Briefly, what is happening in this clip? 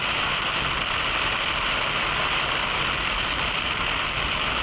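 Steady driving noise heard inside a moving car: an even hiss of tyres and air over a low engine and road rumble.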